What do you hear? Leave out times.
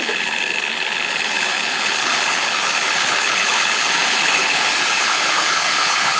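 OO gauge model trains running: small electric locomotive motors whirring and wheels running on the track, with an occasional light click.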